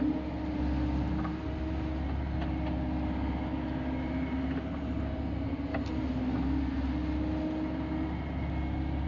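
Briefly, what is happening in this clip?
Volvo 140 excavator's diesel engine running steadily, its pitch shifting slightly now and then as the machine works.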